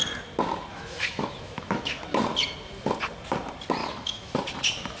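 Tennis rally on a hard court: sharp pops of the ball off racket strings and off the court surface, about two every second, with the player's shoes scuffing and squeaking between shots.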